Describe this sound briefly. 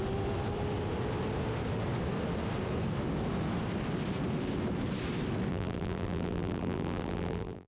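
Heavy wind buffeting on the microphone of a BMW S1000RR at about 200 km/h, with the inline-four engine faintly underneath.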